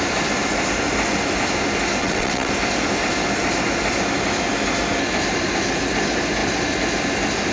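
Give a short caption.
Suburban electric commuter train approaching a station platform at low speed: a steady, even rumble with a faint hum.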